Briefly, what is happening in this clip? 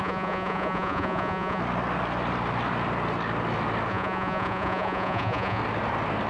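Cessna 172S Skyhawk SP's four-cylinder piston engine and propeller running steadily, a low, even drone.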